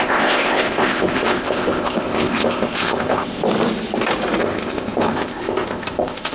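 Footsteps on a hard, polished corridor floor: several people walking, their steps clicking irregularly about once or twice a second.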